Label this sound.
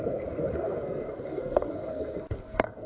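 scuba bubbles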